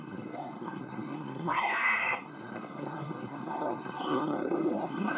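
A cat meowing once, a single drawn-out meow about one and a half seconds in that rises and then falls in pitch.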